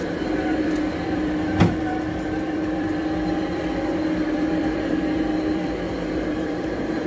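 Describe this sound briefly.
Water running into a plastic bucket.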